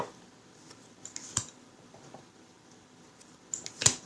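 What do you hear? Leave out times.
Stiff game cards being handled and slid off a small stack one over another by hand, giving a few crisp flicks and rubs.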